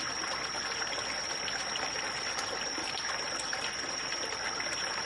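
Steady trickle of running water, with one constant high-pitched tone held over it.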